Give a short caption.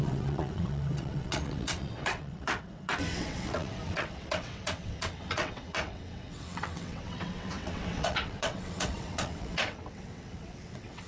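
Claw hammer driving nails into a softwood frame.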